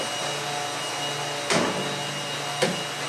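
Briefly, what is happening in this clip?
Repeated hammer blows on a timber beam, driving it down into its joint.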